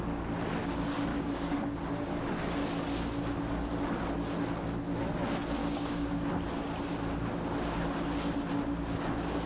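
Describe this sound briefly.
A motorboat's engine running with a steady drone, with the rush of water and wind on the microphone.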